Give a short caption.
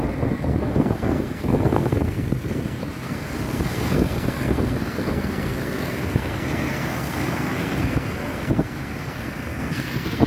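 Engine and road noise heard from a moving vehicle: a steady low rumble.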